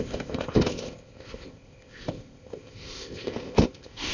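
Central door locking of a 1993 Toyota Crown being worked from the door-panel switch: a few faint clicks and clunks of the switch and lock actuators, spread over several seconds, with a short rustle near the end.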